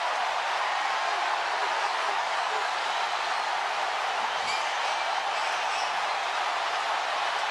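Large stadium crowd cheering, a steady wall of noise with no let-up.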